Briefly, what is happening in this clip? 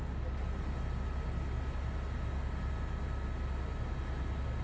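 Helicopter engine and rotor noise heard inside the cabin in steady forward flight: a loud, unchanging deep drone with a few faint steady whining tones above it.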